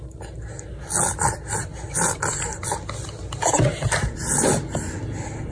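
A baby's short breathy huffs and mouth noises while being spoon-fed, coming every second or so, with one sharp knock about three and a half seconds in.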